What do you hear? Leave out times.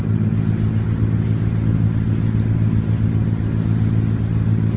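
Passenger ferry's engine heard on board, a low steady drone.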